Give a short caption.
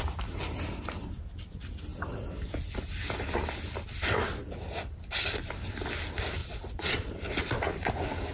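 Paper rustling and crinkling as a dog noses and pulls at the folded pages of an old book to get treats hidden between them, with a few louder sharp crackles of paper.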